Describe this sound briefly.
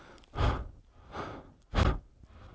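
Close, heavy human breathing.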